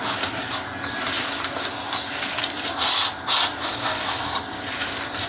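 Hands kneading and squeezing a mashed potato and vegetable mixture in a bowl: soft squishing and rubbing, with two brief louder rubbing sounds about three seconds in.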